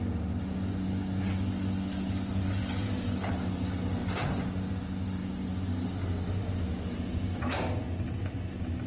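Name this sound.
excavator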